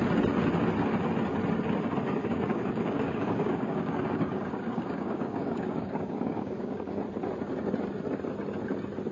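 Golf ball washing machine running with a steady motor hum, while a stream of golf balls clatters out of its outlet into a plastic crate. The clatter slowly gets quieter.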